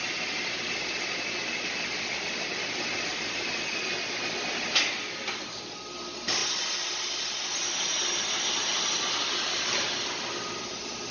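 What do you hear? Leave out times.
Industrial machinery running with a steady hiss and hum.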